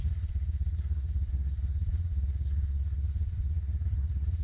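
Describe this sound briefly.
Side-by-side UTV engine running steadily while driving on a dirt road, heard from on board as a loud low rumble.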